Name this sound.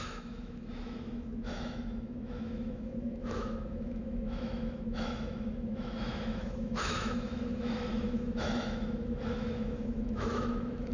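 breathing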